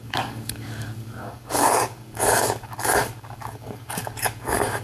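A person slurping ramen noodles in three short pulls around the middle, with wet mouth clicks and chewing close to the microphone.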